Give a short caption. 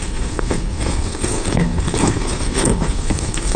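Soft rustling of a white fabric zippered pouch being unfolded and stretched out by gloved hands.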